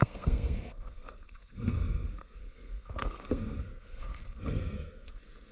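Muffled water sloshing and gurgling around a camera at and just under the river's surface, with several swells of louder splashing as the diver moves.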